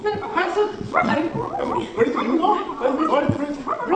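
Dog-like whimpering and yipping: a run of short cries that slide up and down in pitch.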